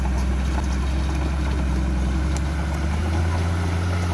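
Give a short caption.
Heavy diesel engine of earthmoving machinery running steadily.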